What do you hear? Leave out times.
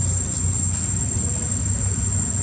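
Steady outdoor background: a continuous high-pitched insect drone over a low, even rumble, with no clear calls from the monkeys.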